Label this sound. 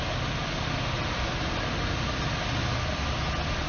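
diesel locomotive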